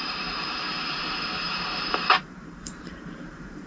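Yaesu VX-6R handheld radio's speaker hissing with received static after the other station stops talking, cut off by a sharp click a little over two seconds in as the squelch closes. Then near silence with a couple of faint clicks.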